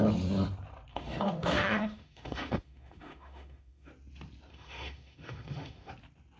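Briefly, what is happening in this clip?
German shepherds fighting.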